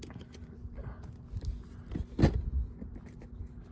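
Handling noises from a VHS tape and its packaging: scattered small clicks and rustles, with one louder knock about two and a half seconds in.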